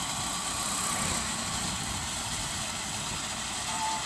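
Tractor diesel engine running steadily under load while driving a side-mounted reaper through standing wheat.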